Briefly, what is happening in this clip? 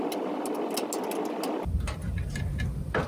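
Wood fire burning in a small stainless steel camping stove: a steady low rumble with a few sharp crackles.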